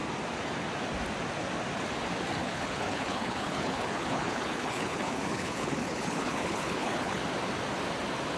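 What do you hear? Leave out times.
Mountain creek running over rocks.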